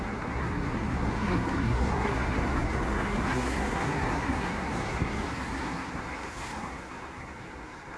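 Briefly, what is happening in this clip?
Landslide of rock and earth crashing down a slope.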